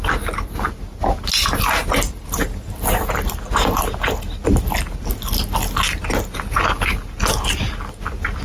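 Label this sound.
chewing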